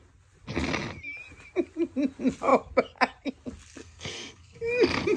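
A person laughing: a breathy burst about a second in, then a run of short ha-ha pulses at about four a second, and another laugh near the end.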